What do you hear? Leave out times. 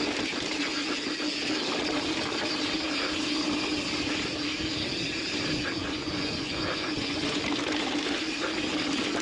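Yeti SB150 mountain bike descending a rough dirt trail: tyres on dirt and rock, the bike rattling, and rushing air on the rider's camera microphone, with a steady hum underneath.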